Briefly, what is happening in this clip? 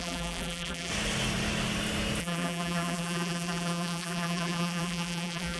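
Steady low engine drone, an idling motor running without change of speed.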